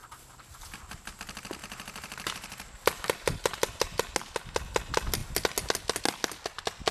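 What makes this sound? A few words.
paintball marker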